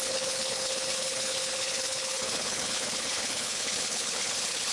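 Single-wire automatic chain link fence machine running as it weaves mesh: a steady mechanical noise with a constant mid-pitched tone over an even hiss.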